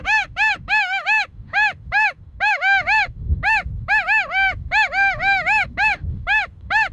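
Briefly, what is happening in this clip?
Rapid runs of high, clipped goose honks, each a quick rise and fall in pitch.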